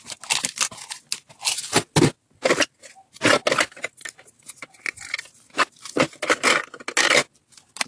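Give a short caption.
Thin plastic packing bags crinkling and rustling in the hands as fused-bead keychains are slipped in and the bags are handled. The crackles come in irregular bursts with short pauses between them.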